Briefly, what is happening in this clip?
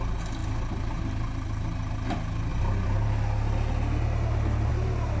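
JCB 3DX backhoe loader's four-cylinder diesel engine running under load as the front loader bucket is worked, its note rising and falling.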